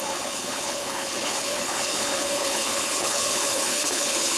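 Zip-line trolley pulleys running along the steel cable: a steady hiss with a faint whine that grows louder as the rider comes closer, with a few light clicks near the end.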